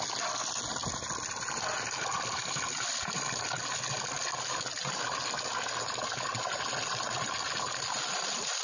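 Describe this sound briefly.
Garden hose spraying a steady stream of water that splashes against a miniature horse's muzzle as she bites at it.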